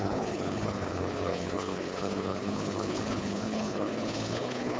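Volvo FH pulling truck's diesel engine running under heavy load as it drags the weight-transfer sled: a steady, loud, deep drone that wavers slightly in pitch, with a thin high whistle on top.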